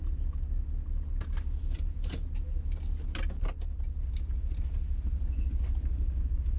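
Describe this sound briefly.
Fiat car engine idling steadily, heard from inside the cabin.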